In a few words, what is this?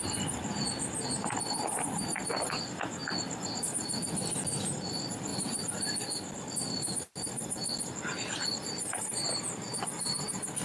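cricket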